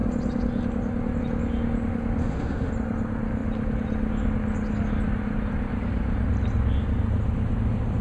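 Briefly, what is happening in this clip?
Federal Signal SD-10 electromechanical siren winding down after its test.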